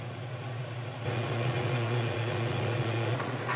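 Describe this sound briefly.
Kitchen prep sounds: a flurry of clattering and knocks.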